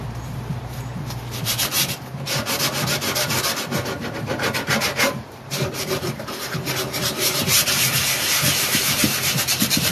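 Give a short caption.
Hand bodywork on a Land Rover radiator panel: continuous rubbing and scraping strokes against the panel surface, broken by a few short pauses.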